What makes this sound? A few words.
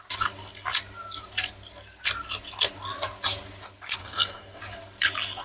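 hand eating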